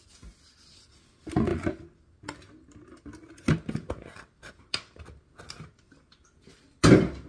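Things being handled on a granite kitchen counter close to the microphone: a series of knocks and short rubbing and scraping noises, with louder knocks about one and a half seconds in and near the end.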